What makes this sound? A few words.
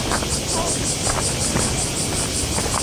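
cicada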